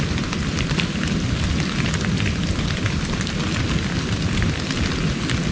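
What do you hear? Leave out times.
Light precipitation falling on the surrounding branches, snow and clothing: a steady hiss made up of many small scattered ticks, with a low steady rumble underneath.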